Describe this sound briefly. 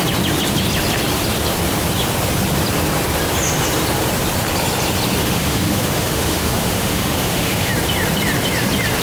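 Steady low outdoor rumble with small birds calling.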